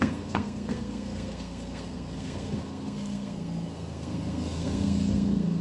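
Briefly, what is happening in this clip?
Stockholm metro C6 train running, heard from inside the car.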